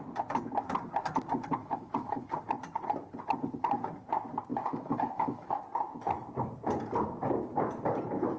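Hooves of a two-horse buggy team clip-clopping in a fast, steady run of knocks. The hooves go from the paved road onto the wooden plank deck of a covered bridge partway through.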